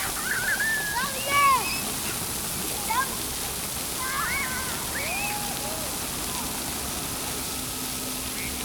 Springbrunnen vor dem Bundeshaus
Springbrunnen, Bundeshaus, Bundesplatz, Juchzger durch die Wasserfontänen, urbane Geräusche, verspielte Atmosphäre bei warmem Wetter
10 June 2011, ~17:00